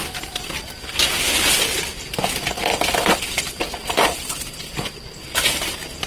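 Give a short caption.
Hand pruning shears snipping through roots under a pot, with crackling of roots, soil and the brittle cracked plastic pot.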